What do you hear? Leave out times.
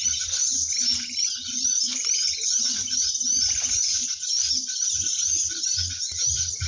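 Small birds chirping in a dense, continuous high-pitched chatter, with a repeated lower call note running underneath.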